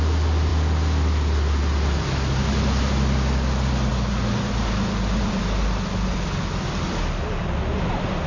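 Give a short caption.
Boat engine running at cruising speed with a steady low drone, under the rush of the churning wake and wind.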